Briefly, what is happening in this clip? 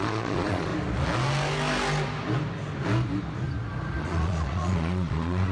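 Monster truck's supercharged V8 revving hard in repeated rising and falling bursts as it drives and jumps over dirt ramps, echoing across a stadium.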